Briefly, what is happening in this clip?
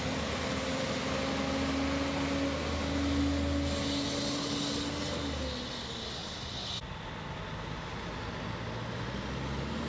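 Fire trucks' diesel engines running as they drive past, the engine note rising and falling with the throttle and a high whine climbing over it now and then.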